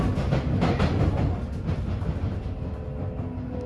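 Sotetsu 8000 series electric train running, its Hitachi IGBT inverter and traction motors heard under a steady rumble of wheels on rail, with clacks over rail joints in the first second. Near the end a steady inverter tone comes in and falls slowly in pitch as the train slows.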